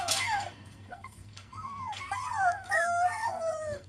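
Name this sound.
puppy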